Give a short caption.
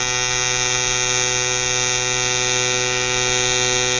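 AC TIG welding arc on 6061 aluminum: after a brief hiss.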